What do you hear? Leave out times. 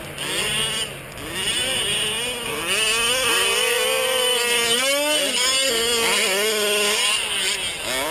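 Small two-stroke petrol engines of 1/5-scale RC trucks revving up and down as they race, a buzzing whine that rises and falls again and again, with several engines overlapping at times.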